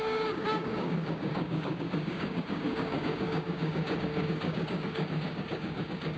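Märklin model train running along its track: a steady motor hum with rapid, continuous clicking of the wheels on the rails. A held tone fades out about half a second in.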